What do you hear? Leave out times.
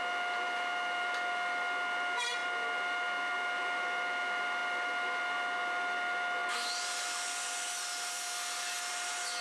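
Steady machine whine from the workshop's dust collection, sped up to double speed so its pitch is raised an octave, with a few faint clicks.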